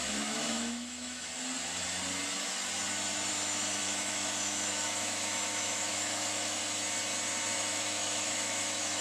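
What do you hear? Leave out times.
2016 Toyota Corolla LE's 2ZR-FE 1.8-litre four-cylinder engine heard at its factory exhaust tailpipe, running at held, raised revs during a slow rev toward redline.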